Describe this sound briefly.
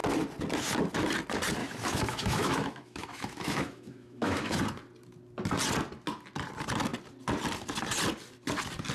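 A cardboard trading-card hobby box being torn open and its foil-wrapped card packs crinkling as they are pulled out and stacked: irregular bursts of tearing and crinkling.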